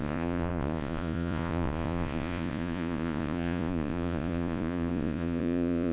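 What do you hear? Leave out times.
Dirt bike engine running under load, its revs rising and falling again and again as it is ridden along an off-road trail.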